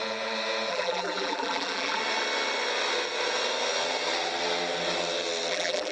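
Speedway motorcycles' 500 cc single-cylinder methanol engines racing as a pack. Their pitch falls about a second in and climbs again later.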